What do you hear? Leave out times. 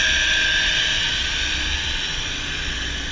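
Underwater hiss with the whine of a passing boat's motor and propeller, its pitch sliding slowly up and down in long arcs.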